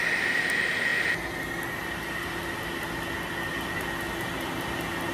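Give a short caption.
Steady rushing air with a high whine from a cold-air skin chiller blowing through its hose onto the skin during laser tattoo removal, with faint rapid ticking from the laser's pulses.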